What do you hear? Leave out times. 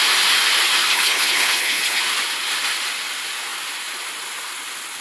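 Wooden slat belt of a dog slatmill spinning freely on its rollers, a steady rushing whir that fades as the belt coasts down.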